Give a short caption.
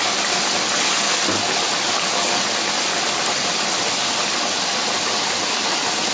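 Potato fries deep-frying in hot oil in a kadai: a steady, even sizzle. A few clicks and scrapes of a wire skimmer against the pan.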